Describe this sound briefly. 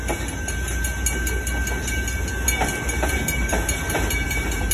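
Freight cars of a CSX train rolling past.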